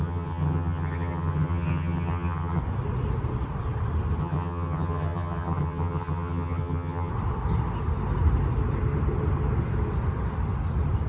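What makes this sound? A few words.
insects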